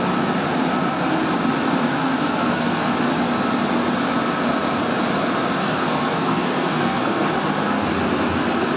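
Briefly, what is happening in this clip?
Forced-draught burner on a fire-tube steam boiler firing, its fan and flame making a loud, steady rushing noise with a faint high whine and a low hum underneath.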